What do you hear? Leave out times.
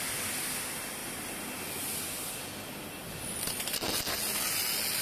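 Wire-fed MIG arc welding: the arc crackles and sizzles steadily as intermittent stitch welds join a steel trailer main beam's flanges to its web.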